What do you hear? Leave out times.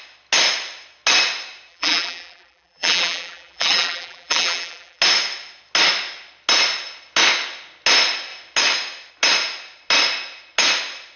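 Hammer blows on a metal driver pipe, driving the warmed front bearing onto a Dodge NV4500 transmission's main shaft.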